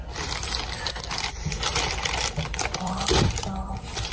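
Paper takeout bag crinkling and rustling as it is handled and opened, with one sharp, loud crackle a little past three seconds in.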